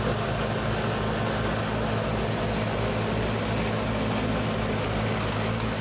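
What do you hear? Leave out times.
Engine of a Bomford Turner Flailbot remote-controlled tracked bank mower running loudly.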